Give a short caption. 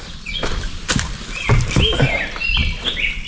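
Footsteps on wooden stairs and a plank deck: irregular thuds and knocks.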